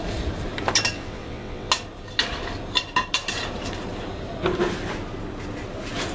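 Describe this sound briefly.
Sharp metallic clinks and taps.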